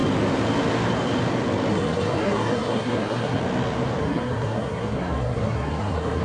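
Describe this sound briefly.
Steady outdoor vehicle traffic noise.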